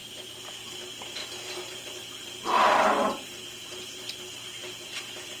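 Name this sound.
water faucet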